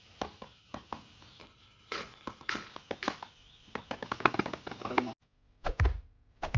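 Plastic clogs worn on the hands slapping and tapping against gloved hands in a rapid, uneven series of strikes. The strikes cut off suddenly, and two heavy low thuds follow.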